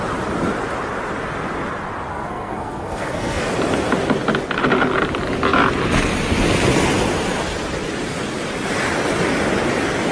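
Sea waves washing ashore, a steady rushing surf that swells and eases.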